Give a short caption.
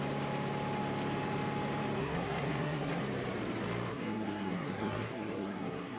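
Small vintage tractor engine running steadily under load while pulling an implement through the soil.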